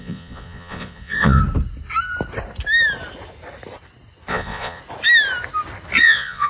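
A dog whining in short, high squeals that rise and fall, about six of them spread over several seconds. One loud thump comes about one and a half seconds in.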